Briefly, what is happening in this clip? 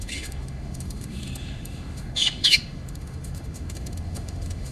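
Budgerigars chirping.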